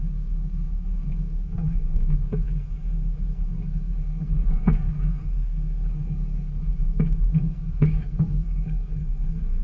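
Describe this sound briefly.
Jeep Wrangler TJ engine running at low speed, a steady low rumble, with a few short knocks as it crawls over rock.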